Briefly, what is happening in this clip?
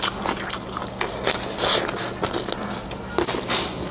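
Close-miked biting and chewing of braised beef ribs: many small mouth clicks.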